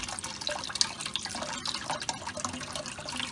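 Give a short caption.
Thin stream of kitchen tap water running over a hard-boiled egg and fingers as the shell is peeled, splashing into a bowl in the sink with an irregular patter of drips.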